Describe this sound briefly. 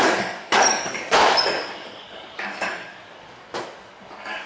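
Gloved punches and roundhouse kicks landing on a hanging heavy bag, a jab, left hook and right roundhouse kick combination thrown over and over: about nine smacks of uneven strength.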